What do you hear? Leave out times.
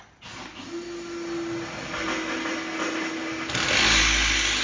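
Cordless drill-driver driving screws down into particleboard floor sheets. It runs up briefly with a steady whine.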